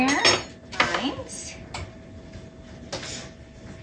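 A kitchen knife clicking and scraping against a metal baking sheet a few times as crosses are scored into flat rounds of bread dough.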